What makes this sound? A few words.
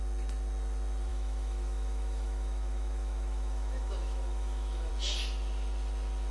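mains hum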